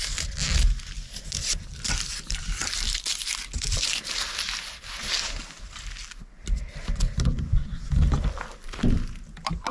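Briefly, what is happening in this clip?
Irregular rustling and crinkling with scattered low thumps and a few sharp clicks, with no steady tone.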